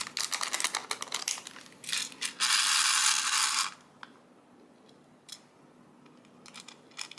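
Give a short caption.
Small plastic rose-shaped diamond-painting stones clicking as they are snipped loose and dropped into a plastic tray.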